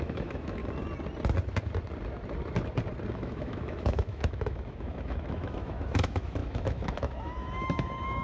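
Fireworks display: sharp bangs of bursting shells at irregular intervals over a continuous low rumble. Near the end two whistles rise and are held for about a second each.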